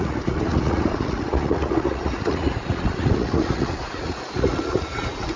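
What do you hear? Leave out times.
Wind buffeting the microphone in uneven gusts over a low rumble.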